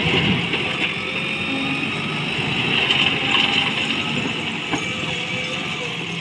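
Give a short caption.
JCB backhoe loader's diesel engine running and revving as it works railway ballast.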